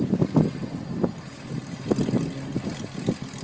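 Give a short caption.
Gusts of wind buffeting the microphone in irregular low thumps, over a light aircraft's piston engine idling steadily.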